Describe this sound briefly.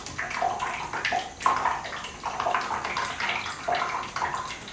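A thin stream of water from a bathtub filler spout trickling and splashing steadily into a shallow pool of water in the tub.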